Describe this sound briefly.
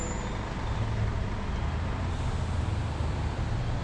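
Traffic waiting at a red light: the steady low rumble of idling vehicle engines, including the van just ahead, with a few brief faint high tones.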